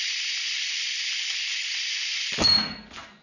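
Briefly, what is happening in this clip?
Hand-held propane torch burning with a steady hiss as it heats a cast aluminum casing for brazing.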